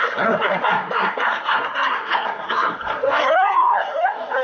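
Several people laughing in quick, repeated bursts. About three and a half seconds in, a high voice gives a squeal that rises and falls.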